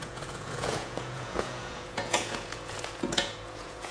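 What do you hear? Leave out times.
Scissors cutting through packing tape and cardboard on a parcel: irregular snips, scrapes and crackles of tape and card, over a faint steady hum.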